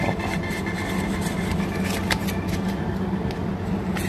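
Trading cards being handled, faint rustling and a few light clicks as the stack is gripped and shifted, over a steady low hum.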